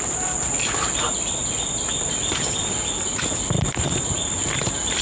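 Steady high-pitched insect drone, with a hiker's footsteps on a muddy trail and two sharp knocks about three and a half seconds in, the loudest sounds.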